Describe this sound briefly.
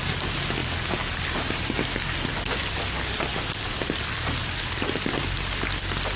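Steady rain falling: a constant hiss with many scattered, individual drop hits standing out from it.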